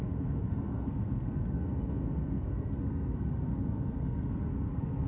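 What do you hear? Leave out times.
Steady cabin noise of a Boeing 737 MAX 9 in the air, a deep even rumble of CFM LEAP-1B engines and airflow heard from inside the cabin, with a faint steady hum above it.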